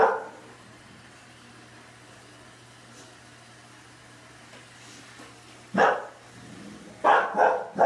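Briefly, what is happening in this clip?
English bulldog barking, single barks and quick runs of two or three.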